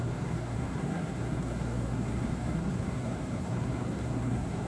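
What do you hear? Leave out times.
Skoda W 200 HB CNC floor boring mill cutting a metal block: a steady machining noise made of a low drone and a continuous high whine.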